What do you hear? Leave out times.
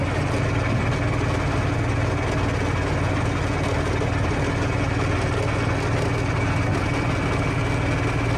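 Tractor engine running.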